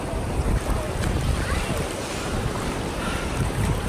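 Sea surf washing around, with wind rumbling on the phone's microphone.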